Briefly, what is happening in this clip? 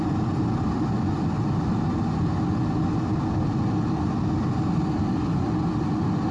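Steady cabin noise inside a Boeing 747-400 airliner on approach with flaps extended: the engines and the rush of air over the airframe, with a low hum.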